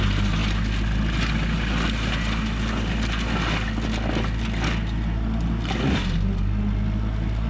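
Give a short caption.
Kubota tractor's diesel engine driving a PTO forestry mulcher, with noisy bursts of grinding as the mulcher chews into a brush pile.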